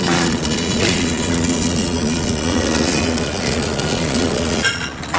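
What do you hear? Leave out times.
Steel tubes clanking and knocking as they are handled and set into a hydraulic pipe-bending machine, over a steady machine hum.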